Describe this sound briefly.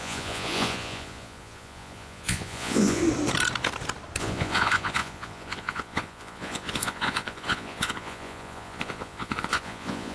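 Irregular small metal clicks, clinks and light knocks of a screwdriver working in a Rochester 4-jet carburetor's cast body, unscrewing the secondary main metering jets.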